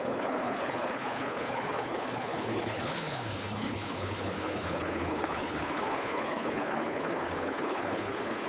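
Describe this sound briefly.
Race convoy cars and vans passing close by on a wet road, a steady hiss of tyres with engines running.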